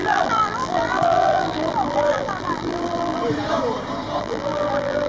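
A crowd of football fans chattering close by, several voices talking over one another.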